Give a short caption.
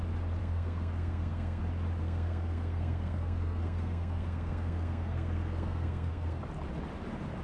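Outboard motor of an aluminium tinny running under way: a steady low drone over wind and water rush.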